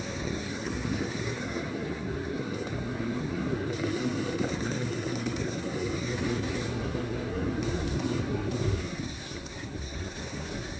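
A vehicle engine running steadily, a low rumble that eases off slightly near the end.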